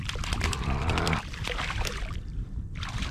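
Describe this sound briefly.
Water sloshing and splashing against a kayak hull in a light chop, with many small crackling splashes. A steady low rumble of wind runs on the microphone throughout.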